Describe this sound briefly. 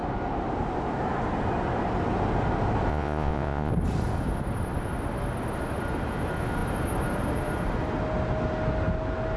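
A Metro Rail train running past, a steady rumble with a held whine underneath.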